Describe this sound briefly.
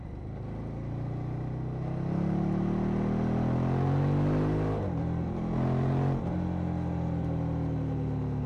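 KTM 1290 Super Duke R's 1301 cc V-twin engine pulling hard through a series of bends.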